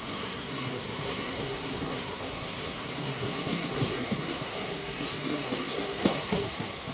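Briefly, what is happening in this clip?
Passenger coaches of an Indian Railways express train running past at speed: a steady rumble of wheels on rail.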